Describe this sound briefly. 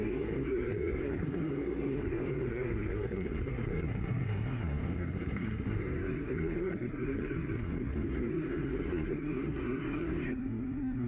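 Suzuki GSX-R600 K6 sport bike's inline-four engine at high revs, heard from on board, its pitch rising and falling with throttle and gear changes.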